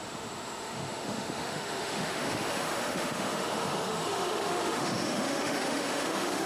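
Noise of a passing vehicle, a steady rush that swells gradually louder and peaks near the end.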